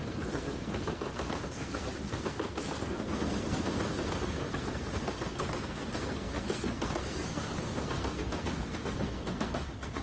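New York, Susquehanna & Western freight cars rolling past at close range, steel wheels clacking rapidly over the rail joints over a dense rumble. The noise falls away near the end as the last car goes by.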